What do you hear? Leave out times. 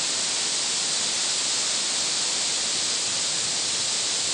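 Waterfall in full flow, water pouring over rock ledges in a steady, unbroken hiss-like rush.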